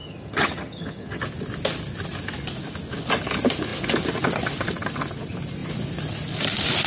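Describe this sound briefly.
Scattered rustles, cracks and scrapes of a long-handled oil palm harvesting sickle (egrek) cutting into the fronds at the crown of a tall oil palm.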